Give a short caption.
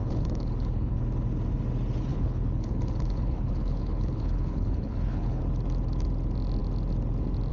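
Steady rush of wind on the microphone over a low, even engine hum while riding along a road.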